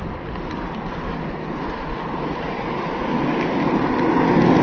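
Steady rushing road noise while riding a bicycle along a road, growing louder toward the end, with a faint steady whine underneath.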